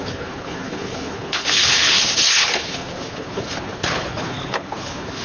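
A long wooden bread peel rubbing and scraping across a floured marble counter in a loud double stroke about one and a half seconds in, with a few light wooden knocks, over a steady kitchen hum.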